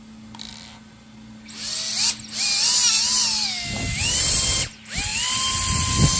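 Small 3D-printed 20 mm electric ducted fan spinning up on radio throttle: a high whine with rushing air that starts about two seconds in, its pitch rising and falling with the throttle, dropping out briefly about five seconds in, then rising again and holding steady at a high pitch.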